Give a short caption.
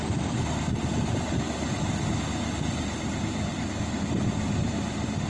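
Tractor engine running steadily while it drives a dust-cleaning sweeper over a dirt road, with a low rumble and a few short knocks.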